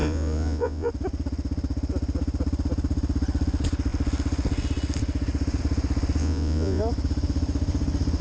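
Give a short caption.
Motorcycle engine idling steadily while the bike stands still.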